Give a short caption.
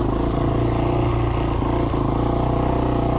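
Dirt bike engine running under throttle.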